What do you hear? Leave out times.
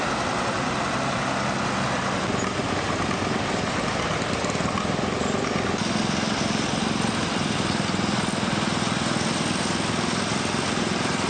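Antique farm tractors running as they drive past one after another, starting with a 1957 John Deere 620's two-cylinder engine. The engine sound changes abruptly several times as one machine gives way to the next, ending with a small John Deere garden tractor.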